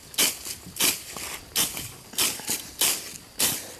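Sickle swung through tall grass in steady strokes, six sharp swishing cuts, about one and a half a second.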